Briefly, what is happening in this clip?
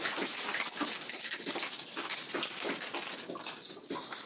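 Rain pattering on leaves, plants and gravel, with many irregular drips and taps over a steady high hiss.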